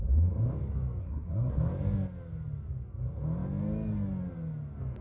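Car engine revved in park, climbing to high revs twice and dropping back between and after.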